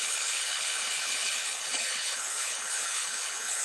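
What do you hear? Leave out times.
Handheld circular saw cutting through a wooden board.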